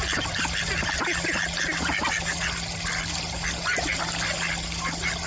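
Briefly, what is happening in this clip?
Mallard ducks feeding on seed at the water's edge: rapid clicking and dabbling of bills on rock and in shallow water, with some quacks.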